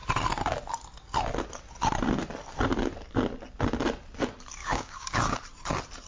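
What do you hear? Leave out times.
Clear ice chunks being bitten and chewed.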